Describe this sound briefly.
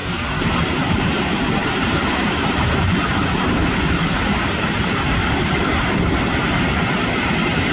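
Wind buffeting the microphone over the steady wash of breaking surf, with a few louder gusts.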